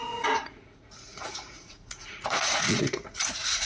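Cutting plotter's carriage motor running briefly with a steady electric whine, ending in a sharp click about half a second in. Later, paper rustles and slides as a sheet is pressed flat onto the plotter bed.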